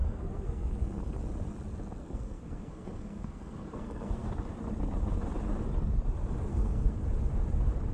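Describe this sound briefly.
Wind buffeting the camera microphone and the rumble of mountain-bike tyres rolling fast over a dry dirt trail on a downhill descent.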